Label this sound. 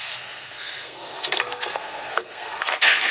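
voice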